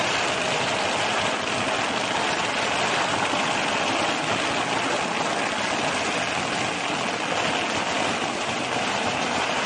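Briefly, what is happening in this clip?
A long string of firecrackers going off as one continuous, dense crackle, steady and loud throughout.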